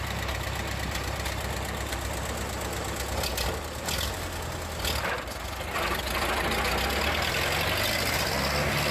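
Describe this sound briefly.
Case VC tractor's four-cylinder engine running as the tractor is driven.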